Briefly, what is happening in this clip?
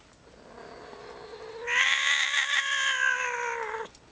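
Tabby kitten yowling: a short low call first.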